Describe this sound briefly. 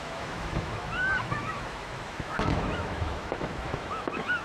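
Aerial firework shells bursting in a scattered series of sharp bangs.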